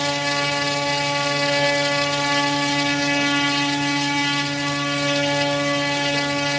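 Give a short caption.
Brushless electric motor spinning a 14x4.7 propeller at a steady high speed on a thrust test stand, making a loud, steady buzzing drone with one strong pitch, pulling about 3.3 kg of thrust.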